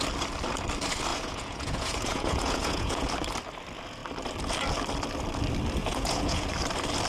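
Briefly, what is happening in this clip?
Mountain bike riding over a dry dirt trail: tyres crunching over dirt and loose debris, with the bike rattling and clicking over bumps.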